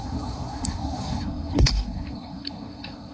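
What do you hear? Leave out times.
Wood fire burning in an open fire pit: a low steady rumble with sparse crackles and pops.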